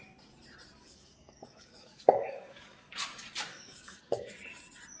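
Marker writing on a whiteboard: soft scratchy strokes, with two dull knocks about two and four seconds in.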